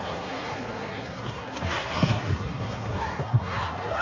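Indoor volleyball rally: the ball is struck with a dull thud about two seconds in and again near the end, and players' court shoes squeak on the hall floor. Voices and crowd noise run underneath.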